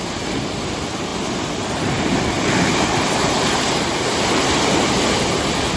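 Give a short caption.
Sea waves breaking among dark rocks and washing up a sandy beach.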